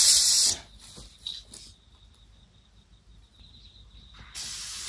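Aerosol hornet spray can hissing in one loud burst of under a second, then hissing again, more softly, from about four and a half seconds in.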